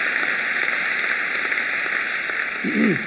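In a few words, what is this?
applause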